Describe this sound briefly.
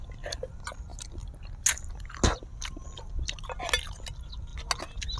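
Close-miked eating: chewing and biting.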